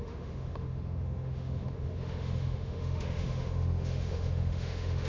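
Yanmar 3YM30 three-cylinder marine diesel running steadily at idle, fed from a jerry can through the Raycor fuel filter in a test for the air leak behind its intermittent stalling. A rushing hiss grows louder over the second half.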